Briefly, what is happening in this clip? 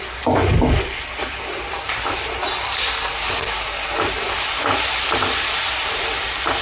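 Ground masala paste hitting hot oil and onions in a kadhai: a couple of soft plops as it goes in.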